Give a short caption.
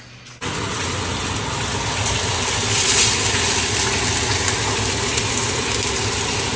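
Marinated beef slices sizzling in a hot frying pan.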